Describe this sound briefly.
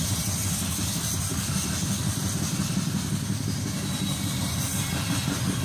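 Freight train of covered hopper cars rolling past close by: steady rumble and clatter of steel wheels on the rails.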